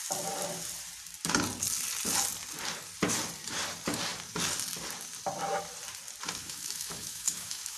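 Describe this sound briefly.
A radish-stuffed paratha frying in oil on a tawa, sizzling steadily.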